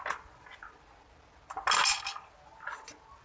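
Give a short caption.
Plastic parts of a small stand fan being handled and set down on a hard surface.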